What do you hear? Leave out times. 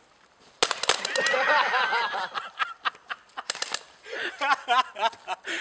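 Airsoft pistols firing at close range.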